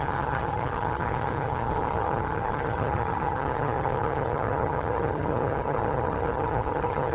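Vintage John Deere tractor engine running steadily at driving speed while pulling a wagon, heard from the towed wagon close behind.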